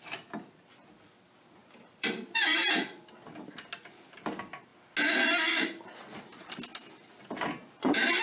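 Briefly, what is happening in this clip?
Three-jaw gear puller's forcing screw being cranked tight with a long wrench against a Jeep Dana 30 front hub that is fused to the axle.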